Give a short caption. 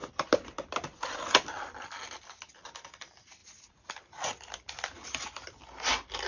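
Small cardboard advent box being opened by hand, with paper inside unfolded: irregular crinkling, scraping and tearing of card and paper.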